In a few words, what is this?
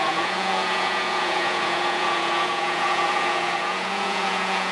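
blender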